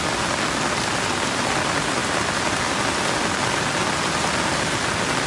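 Steady rain falling on garden plants with broad leaves: an even, unbroken hiss.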